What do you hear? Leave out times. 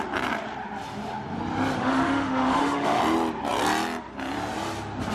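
Car engine revving hard during a burnout or donut, its pitch rising and falling over and over, with tyres squealing and spinning on the pavement.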